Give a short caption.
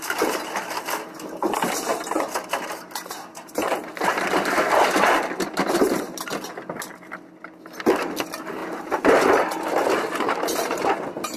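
Scrap metal clanking and clattering as pieces are pulled off a trailer and dropped onto the ground, in many irregular bangs and clinks, with a refrigerator tipped over onto the pile.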